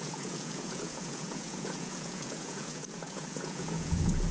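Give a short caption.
Steady hiss of rain falling.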